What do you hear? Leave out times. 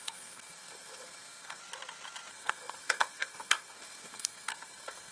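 Irregular small clicks and taps of a hard plastic device case being handled while a small screwdriver works at a screw in its back.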